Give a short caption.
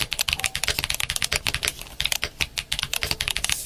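Typing on a stock Cidoo x FinalKey V65 R2 mechanical keyboard with Quark linear switches and DS Cherry Frosted keycaps: a rapid, unbroken stream of key strokes.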